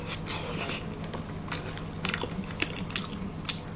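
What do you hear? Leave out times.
Close-miked wet chewing and lip-smacking of a person eating soft braised meat.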